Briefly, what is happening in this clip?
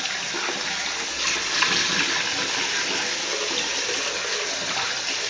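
Bathroom tap running into a sink as a man rinses his face with splashes of water, washing off the last of the shaving soap after a wet shave.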